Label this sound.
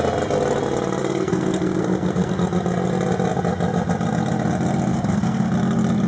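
drag car engine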